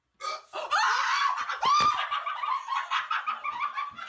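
A person's loud, high-pitched shriek starting about half a second in and held for several seconds, broken with laughter.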